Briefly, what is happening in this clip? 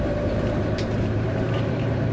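Volvo B9TL double-decker bus's engine cooling fan running with a steady hoover-like drone over its diesel engine as the bus drives, heard from inside the lower deck.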